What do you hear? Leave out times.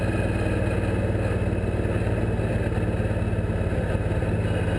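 Suzuki Boulevard C90T cruiser's V-twin engine running steadily while riding at highway speed, heard from a handlebar-mounted camera.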